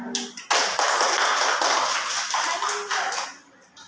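A held harmonium note fades out, then a small audience applauds for about three seconds, with the clapping dying away near the end.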